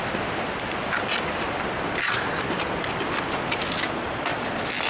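Footsteps on a gritty rock overlook: a few scattered crunches and clicks over a steady outdoor hiss, with a louder scuffing patch near the end.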